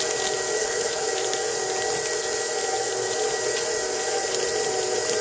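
KitchenAid Professional 600 stand mixer running steadily with a constant motor whine, its wire whisk beating buttercream in the steel bowl as powdered sugar is added a little at a time.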